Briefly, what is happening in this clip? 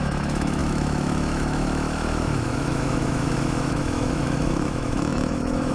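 Dirt bike engine running on a trail ride, its pitch rising and falling with throttle and gear changes.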